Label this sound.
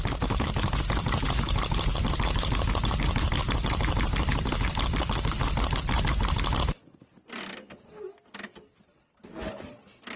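toy motor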